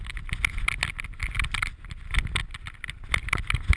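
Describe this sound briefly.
Mountain bike descending a rough, rocky forest trail, heard from a handlebar-mounted camera: continuous irregular rattling and clattering of the bike over rocks and roots, over a low rumble of wind on the microphone.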